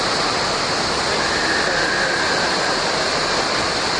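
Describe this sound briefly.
Water slide runout water pouring steadily out of two tube-slide exits into a splash pool: an even, unbroken rushing of falling water.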